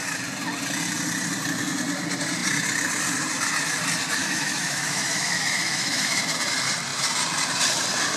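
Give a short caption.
Small electric RC rock crawlers driving over a dirt track, their motors and gears whining. The sound grows louder.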